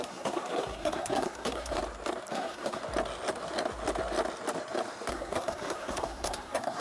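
Deep Robotics X30 quadruped robot walking down stairs: a quick, uneven run of foot taps on the steps over the steady whir of its leg actuators.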